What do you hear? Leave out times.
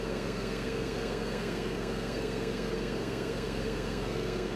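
Ferris IS 700Z zero-turn mower's engine running steadily at an even speed.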